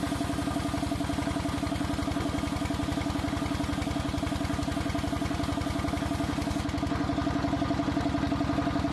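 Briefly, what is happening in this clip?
Sawmill saw machinery running with a loud, steady hum at a constant pitch while a squared timber is fed through it.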